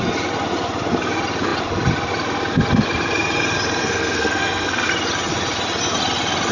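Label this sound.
outdoor ambience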